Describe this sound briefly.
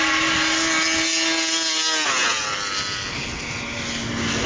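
Snowmobile engines launching off the drag-race start line.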